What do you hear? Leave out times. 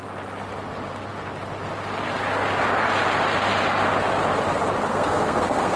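A sound-design swell.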